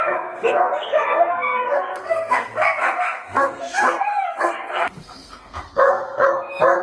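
Several dogs barking in many short, overlapping calls. After about five seconds, a steady run of barks, about three a second.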